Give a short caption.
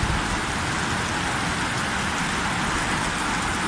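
Heavy rain falling in a steady, dense hiss.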